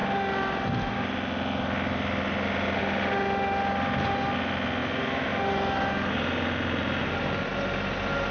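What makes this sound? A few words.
tractor engine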